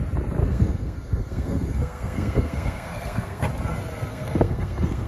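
Wind buffeting the microphone over the low rumble of snowplow trucks working a snow-covered road, with a heavy truck's diesel engine running.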